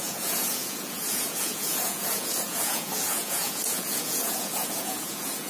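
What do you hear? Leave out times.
Whiteboard eraser wiping marker writing off a whiteboard: faint, repeated back-and-forth rubbing strokes.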